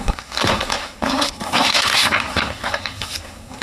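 Cardboard mailer box being opened and its contents handled: irregular rustling and crinkling of the packaging, with a sharp knock about half a second in.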